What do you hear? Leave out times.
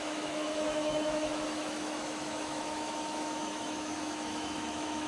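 Laresar Evol3 robot vacuum running.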